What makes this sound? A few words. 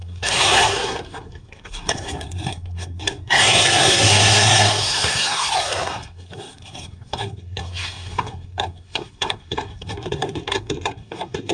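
tailpipe expander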